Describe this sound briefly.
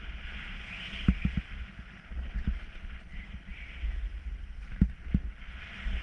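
Snowboard sliding and carving down packed snow, its base and edges hissing and scraping, with wind buffeting the action camera's microphone as a constant rumble.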